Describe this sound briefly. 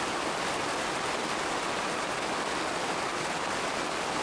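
Rain falling steadily, an even wash of many drops with no thunder.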